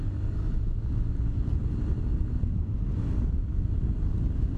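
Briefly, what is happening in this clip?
Honda CBR150R's single-cylinder engine running steadily while riding at road speed, under heavy wind rumble on the microphone.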